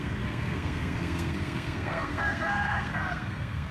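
A rooster crowing once, about two seconds in, for just over a second, over a steady low rumble.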